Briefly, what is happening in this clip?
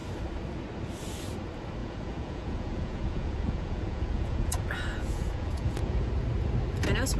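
Steady low rumble of a car heard from inside the closed cabin.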